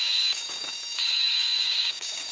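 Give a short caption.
Kärcher pressure washer spraying down a mud-caked dirt bike.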